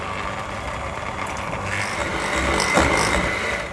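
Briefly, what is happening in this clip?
Electric hand mixer running, its beaters whipping thick boiled-condensed-milk caramel (dulce de leche) in a glass bowl to make it creamy.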